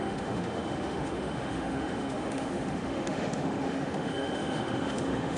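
Steady rumble and hiss of busy port background noise, with faint whining tones from distant machinery coming and going.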